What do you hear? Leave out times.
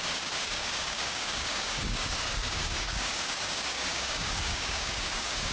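Heavy tropical-storm downpour, a steady hiss of rain falling on surfaces, with a few low rumbles.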